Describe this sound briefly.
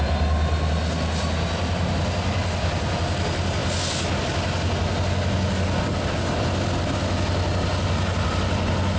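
Diesel-electric locomotives of a freight train passing close by, their engines rumbling with a high whine above.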